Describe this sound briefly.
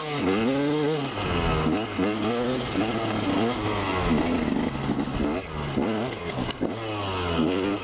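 2016 KTM 250SX two-stroke single-cylinder dirt bike engine under way, its pitch repeatedly climbing as the throttle is opened and dropping back off it.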